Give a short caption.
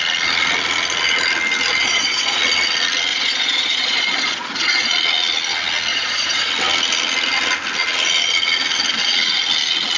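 Wood lathe spinning a square wooden blank as a hand-held turning tool roughs it round.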